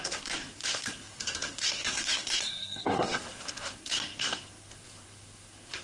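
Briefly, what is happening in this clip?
Manual typewriter typed in quick runs of keystrokes.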